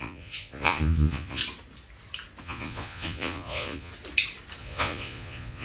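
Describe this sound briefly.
Spoon and chopsticks clinking against bowls and a pan at a meal: scattered light clicks and clatters, irregular throughout.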